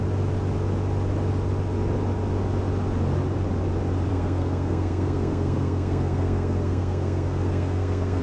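2006 Ducati Monster 620's air-cooled L-twin engine running at a steady cruise, with wind and road noise rushing past.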